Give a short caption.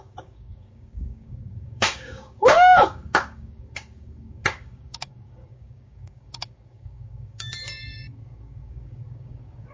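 A man's wordless, emotional vocal reaction: a quick run of short laugh-like cries.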